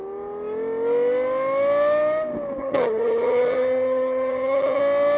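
Race car engine revving up under acceleration, its pitch climbing steadily, dropping at a gear change about two and a half seconds in, then climbing again.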